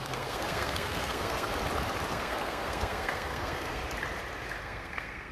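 Audience applauding: a dense patter of clapping that starts suddenly and tapers off near the end.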